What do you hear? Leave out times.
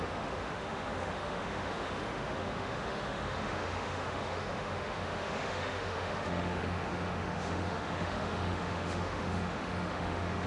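Steady low engine drone over a constant outdoor rumble like distant traffic.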